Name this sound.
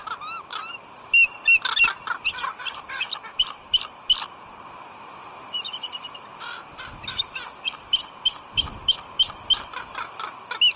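bald eagle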